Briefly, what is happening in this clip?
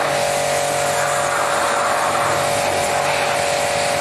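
Portable electric pressure washer running steadily, its motor hum under a hiss of spray.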